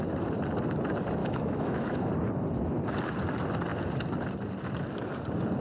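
Mountain bike riding fast down a dirt forest trail: wind buffeting the camera microphone over the tyres rolling on the dirt, with small rattles and knocks from the bike.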